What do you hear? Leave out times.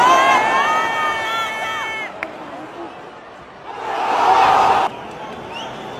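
Football stadium crowd noise.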